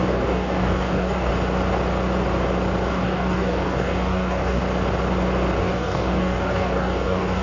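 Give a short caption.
An engine running steadily on a diving boat: a constant low drone with an even noise over it, unchanging throughout.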